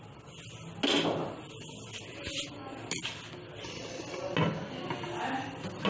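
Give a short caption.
Cookware knocking.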